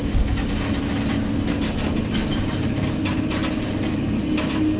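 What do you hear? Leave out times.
Kobelco SK200 excavator heard from inside its cab: the diesel engine and hydraulics run with a steady hum while it dumps a bucket of soil into a dump truck, swings back and digs.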